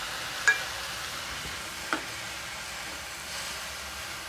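Chopped tomatoes and onions sizzling in hot oil in a nonstick kadai as they are stirred with a steel spoon. The spoon clinks against the pan twice, once under a second in and again about two seconds in.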